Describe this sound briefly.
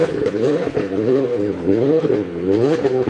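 BMW E30 rally car's engine held at a steady high pitch.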